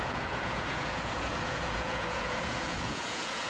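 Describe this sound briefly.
A multi-axle mobile crane driving in street traffic, a loud, even road and engine noise.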